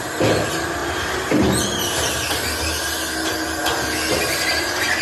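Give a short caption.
Tracked stair-climbing machine's motor running steadily as it hauls a large refrigerator up a flight of stairs.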